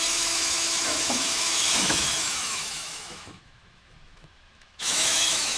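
Power drill running as its bit goes through the engine cowling into pre-drilled hinge holes: one run of about four seconds that tails off, then a second, shorter run starting about four and a half seconds in.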